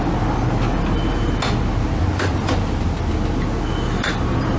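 Four sharp clicks from the switch keys of a vintage tube tester being set for the next tube, the middle two close together, over a faint steady low hum.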